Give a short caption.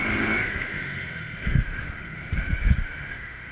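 2009 Kawasaki KX250F motocross bike's single-cylinder four-stroke engine heard from on board while it is ridden around a dirt track, revving up and falling back repeatedly through gear changes and corners.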